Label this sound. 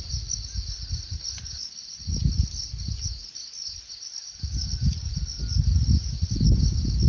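insects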